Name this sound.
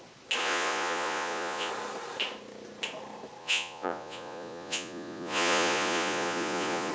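finger snapping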